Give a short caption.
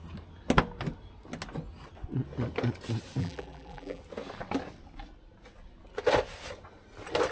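Scattered clicks, knocks and rattles of metal parts being handled.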